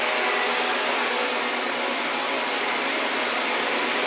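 Steady background hiss with faint humming tones, with a light click just after the start and another about two seconds in.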